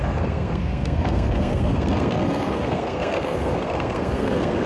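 Wind buffeting the microphone, a steady low rumble over faint outdoor background noise.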